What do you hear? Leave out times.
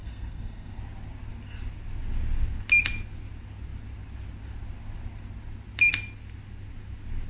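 ONWA KP-38 chartplotter's key beeps.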